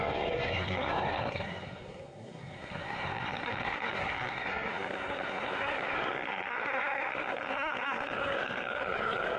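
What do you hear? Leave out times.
Simulated engine sound from a 1/10 scale RC Jeep Wrangler JK Rubicon crawler's engine-sound system, running and rising and falling with the throttle.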